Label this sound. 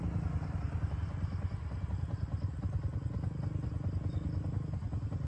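motor scooter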